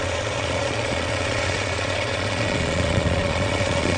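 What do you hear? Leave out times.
Ursus 1614 Turbo tractor's six-cylinder turbo diesel engine running under load as it pulls a Fortschritt slurry tanker across a field, growing steadily louder as it comes closer.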